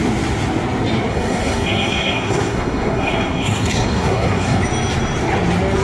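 Busy street-traffic background running steadily, with two short high-pitched horn toots, one about two seconds in and one about three and a half seconds in. A sharp click comes just before the four-second mark.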